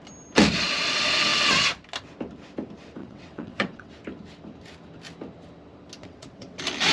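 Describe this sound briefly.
Light clicks and knocks of a plastic ceiling fan housing and its wiring being handled and pressed into place.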